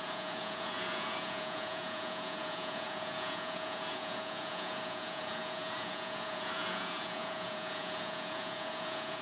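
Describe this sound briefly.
Hoover Globe bagless upright vacuum cleaner, a 900-watt machine, running steadily with suction through its fully stretched hose: a loud rush of air under a high-pitched scream.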